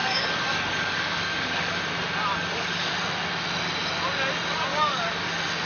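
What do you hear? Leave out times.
Heavy diesel machinery running steadily, a low engine drone with a faint high whine over it, while the mobile crane holds the lifted excavator.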